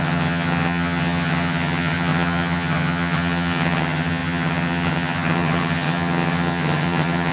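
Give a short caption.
Sonalika DI-50 RX tractor's diesel engine running steadily, heard from the driver's seat.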